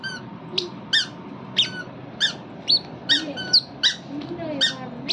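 A toddler's squeaky shoes chirping with each step as she walks, a short high squeak about two or three times a second.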